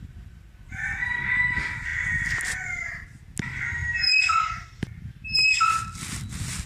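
Rooster crowing: one long crow starting about a second in, followed by two shorter calls, over a steady low rumble.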